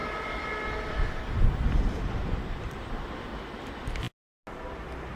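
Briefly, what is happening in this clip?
A train running past on the tracks.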